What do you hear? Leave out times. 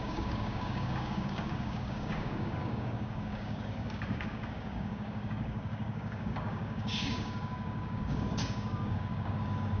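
Semi truck's diesel engine running steadily at low speed while backing a trailer.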